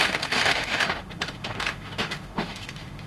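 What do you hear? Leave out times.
Plastic packaging bags crinkling and rustling as a small vinyl figurine and its parts are unwrapped by hand.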